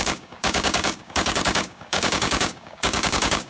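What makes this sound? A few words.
assault rifle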